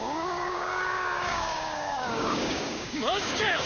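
A long, drawn-out animal-like screeching cry from the anime's soundtrack, held at a steady pitch for about two and a half seconds. Short sliding voice sounds follow near the end.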